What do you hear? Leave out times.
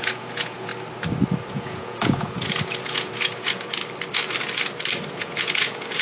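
Dayan GuHong speedcube's plastic layers clicking and clattering in fast runs of turns during timed solves.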